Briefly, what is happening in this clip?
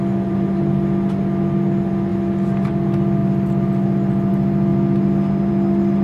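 Steady cabin drone of an Airbus A340-300 on the ground, heard from a window seat: a rushing air noise with several steady hum tones from the aircraft's air supply and machinery, plus a few faint ticks.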